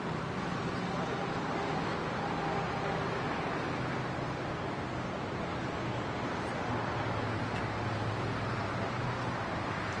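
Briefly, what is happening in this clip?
Steady engine drone of an aircraft tow tractor pulling an airliner along the taxiway.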